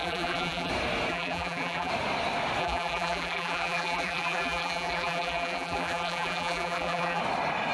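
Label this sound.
train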